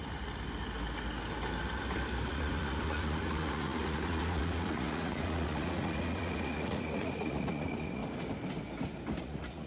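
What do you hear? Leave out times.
Two-car narrow-gauge diesel railbus pulling away.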